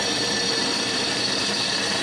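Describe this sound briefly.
Wood bandsaw converted to cut metal running steadily while its blade saws through a quarter-inch aluminum bar.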